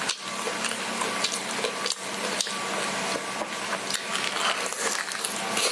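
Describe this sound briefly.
Close-miked wet chewing and smacking of a mouthful of purple-rice bread with a fried crust and a sticky purple rice and cream filling, full of small clicks and squelches, over a steady low hum.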